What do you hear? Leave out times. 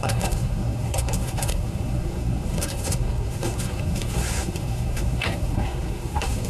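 Small brush scrubbing solder flux off a circuit board, with tissue rustling and scattered light clicks and scratches.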